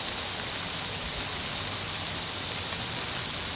Water spray gun 1
Water gun garden hose
field-recording, garden, hose, spray, water